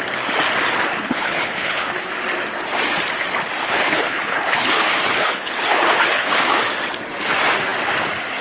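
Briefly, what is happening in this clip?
Wind and small waves lapping at a river bank make a steady rushing hiss that swells and eases.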